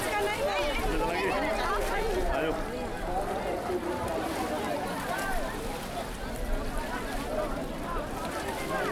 varanasi: by the ghats - Bath in the Ganga river (Varanasi)
Recording the bath ritual in the Ganga river at 6:30am in 2013